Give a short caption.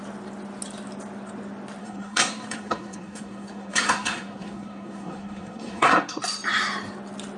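Metal spoons clinking and scraping against plates of fried rice: scattered sharp clinks and short scrapes.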